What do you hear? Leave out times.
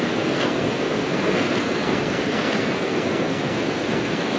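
Steady rushing of flowing water from a nearby stream.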